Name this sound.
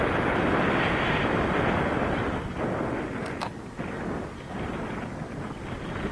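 wind noise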